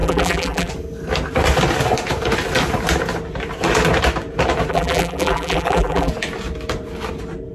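Crinkling and rustling of a plastic pouch of granulated sweetener as it is pulled open and handled, in quick irregular crackles that die down near the end. A faint steady tone sounds underneath.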